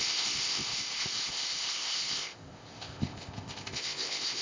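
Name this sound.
hiss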